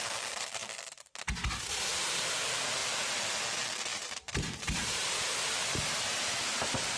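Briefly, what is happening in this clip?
Fireworks display: a continuous hiss of rising comets and fountains.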